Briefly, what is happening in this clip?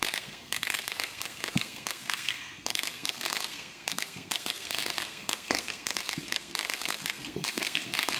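Firecrackers and fireworks going off across a neighbourhood: a continuous dense crackle of many small pops.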